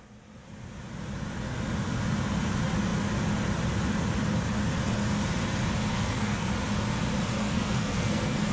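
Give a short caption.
Coleman manufactured-home gas furnace's constant-torque ECM blower running: a steady rush of air over a low hum. This is the loud blower noise the homeowner complains of, which the video puts down to the motor's speed tap being set on high.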